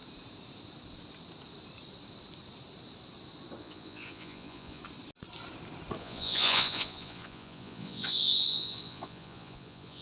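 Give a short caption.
A steady high-pitched drone of forest insects.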